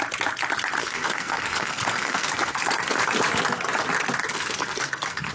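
Audience applauding. The clapping starts all at once and dies away near the end.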